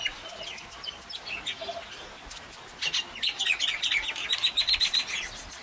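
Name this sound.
birds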